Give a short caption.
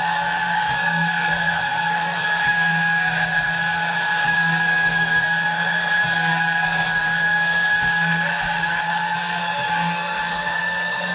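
Electric motor attachment on a stainless-steel pasta machine driving the rollers as a sheet of egg-noodle dough feeds through.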